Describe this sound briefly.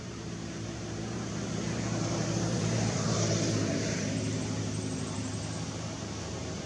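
A motor vehicle's engine running with a steady hum.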